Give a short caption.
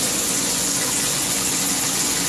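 Steady rush of moving water with a constant low hum, the running circulation of a saltwater aquarium system.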